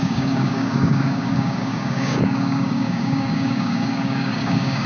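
John Deere 6810 self-propelled forage harvester and its tractor running steadily at a distance while picking up grass silage: a steady low engine drone. There is a single short click about two and a half seconds in.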